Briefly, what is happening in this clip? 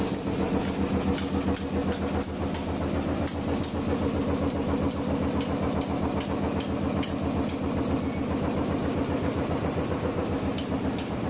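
A frame saw machine running and cutting pine square timber, its reciprocating blade frame making a fast, steady mechanical clatter.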